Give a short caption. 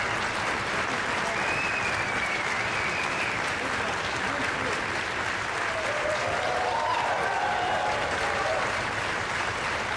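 Sustained applause from a concert-hall audience and the orchestra's players.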